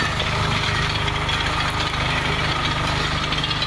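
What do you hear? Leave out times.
Engine of a homemade tracked tank-bike running steadily as the machine drives, with a fast mechanical rattle over it.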